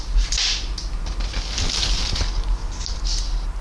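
Close-miked eating sounds of a candy: one sharp crunch about half a second in, then softer crackling mouth and chewing sounds.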